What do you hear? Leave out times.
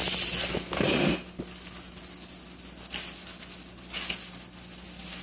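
Aquarium filter running with a steady low hum while its outflow splashes and fizzes at the water surface among rising bubbles.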